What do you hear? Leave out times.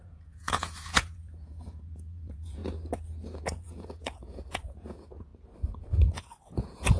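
Close-miked mouth biting and chewing a raw apple: sloppy, wet chewing with many sharp crunches.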